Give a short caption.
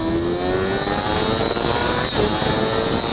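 2013 Kawasaki ZX-6R inline-four running through a Hindle full exhaust, heard onboard. The note falls as the bike slows into a corner.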